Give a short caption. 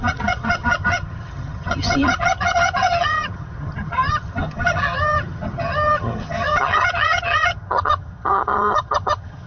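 Canada goose honks and clucks, loud and close, in rapid runs broken by short gaps, over a low rumble of wind.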